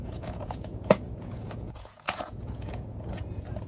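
Fingers picking at packing tape on a clear plastic container, giving faint crinkles and a few sharp plastic clicks, the loudest about a second in and another just after two seconds.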